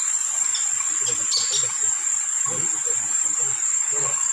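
Steady high-pitched insect drone, a single unbroken tone like crickets or cicadas in riverside vegetation, with a brief sharp click about one and a half seconds in.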